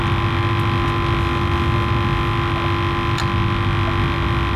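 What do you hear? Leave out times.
Bow-mounted electric trolling motor humming steadily at one pitch, with a few faint clicks.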